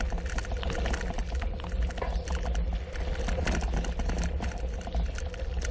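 Bicycle rolling along a gravel trail: tyres crunching over loose grit with irregular rattling clicks, over a steady low rumble.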